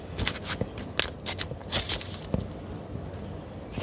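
Puppies playing: a string of irregular light clicks and scrapes, about a dozen in a few seconds.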